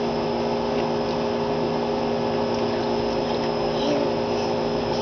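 Steady hum of a pump motor, a few even tones held without change, over an even rush of water.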